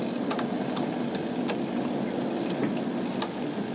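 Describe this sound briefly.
Large big-game trolling reel being cranked against a fish, its gears and ratchet clicking, over the steady running noise of the boat and the sea.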